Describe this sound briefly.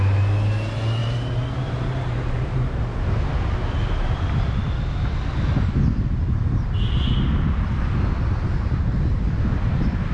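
Steady low rumble of outdoor traffic, with a vehicle passing.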